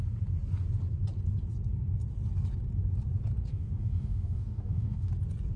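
Cabin noise of a moving car: a steady low rumble of road and engine heard from inside.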